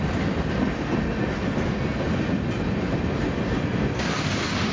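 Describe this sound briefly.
Freight cars of a slow manifest train rolling past at close range: a mix of boxcars, covered hoppers and tank cars. Their steel wheels give a loud, steady rumble and clatter on the rails.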